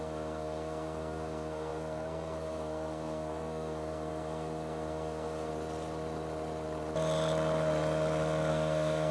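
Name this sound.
outboard motor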